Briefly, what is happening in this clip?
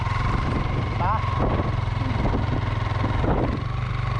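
Yamaha Sniper underbone motorcycle running as it is ridden off-road, with a heavy low rumble of wind on the helmet-mounted microphone.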